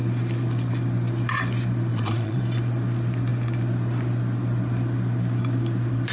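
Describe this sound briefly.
A steady low hum, with a few sharp clinks of utensils against a dish.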